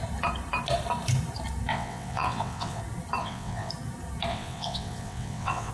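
Light, irregular clicks and taps of glassware, about one every second, as milk is poured slowly from a small glass bowl into a glass measuring cup.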